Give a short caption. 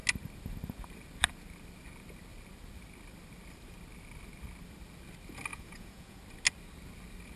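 Steady low wind and water noise on a GoPro's microphone, low on the water, broken by a few sharp knocks or clicks.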